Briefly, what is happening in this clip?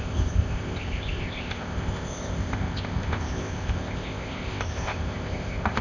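Outdoor background of a steady low rumble with birds chirping.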